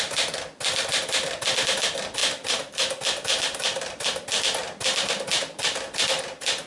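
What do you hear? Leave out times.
1954 Smith-Corona Super manual portable typewriter being typed on.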